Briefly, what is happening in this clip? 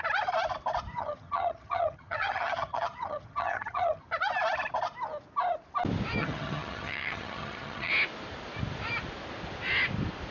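Birds calling in several cut-together stretches. First come spaced single calls.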